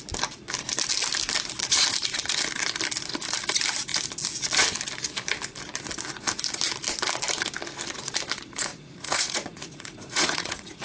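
Hockey card pack wrapper being torn open and crinkled: a dense crinkling crackle for several seconds, then a few short separate crinkles before it stops.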